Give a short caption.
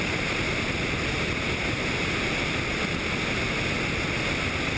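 Helicopter in flight: steady, even engine and rotor noise mixed with wind rushing over the microphone.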